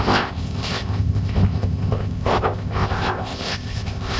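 A soaked sponge squeezed over and over in thick dish-soap and baking-soda suds: repeated wet squelches with crackling foam, several squeezes in a few seconds.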